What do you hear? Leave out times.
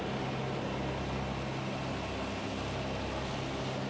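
Tractor engine running steadily under load while pulling and driving a multi-deck rotary mower through grass.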